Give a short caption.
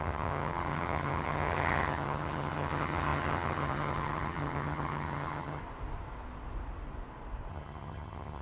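City street traffic.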